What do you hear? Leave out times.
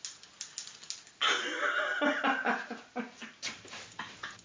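Irregular clicks and clatter from the hand-held generator torch being handled.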